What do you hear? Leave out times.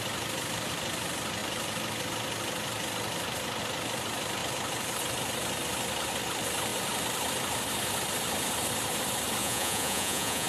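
Diesel engines of excavators idling steadily.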